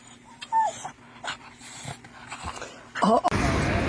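A dog whimpering in a few short, high whines that fall in pitch, with faint clicks between them. Near the end comes a louder rising-and-falling whine or yelp, then a steady outdoor rush of noise.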